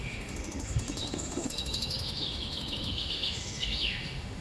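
Fruit bats squeaking: a run of rapid, high-pitched chirps, then a few quick squeaks that sweep downward in pitch near the end.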